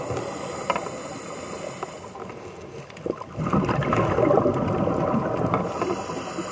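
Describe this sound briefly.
Scuba diver breathing through a regulator underwater.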